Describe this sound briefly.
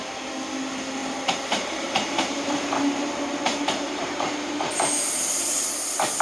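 Shinano Railway 115 series electric multiple unit running past close by, with a steady hum from its motors and gearing and its wheels clicking over rail joints.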